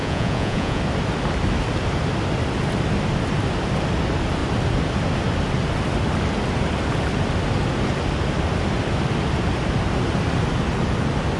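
Steady rush of river water flowing below a dam, an even unbroken sound of moving water with no other events.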